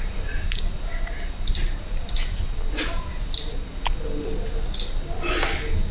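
Computer mouse clicking, about ten sharp clicks at irregular intervals, over a low, steady hum.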